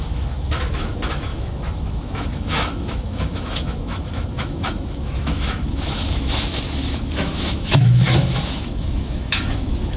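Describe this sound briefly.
Sheet-metal stovepipe sections being handled: scattered light clinks and knocks.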